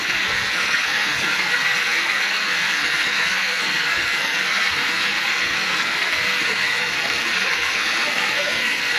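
Sawmill machinery running steadily with nothing being cut, an even hiss with a faint low hum under it.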